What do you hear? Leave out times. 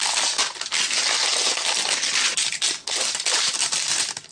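Plastic wrapping on a toy package crinkling and crackling as fingers peel and tear it off.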